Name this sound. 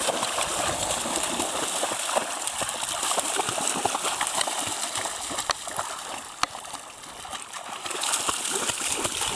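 water splashing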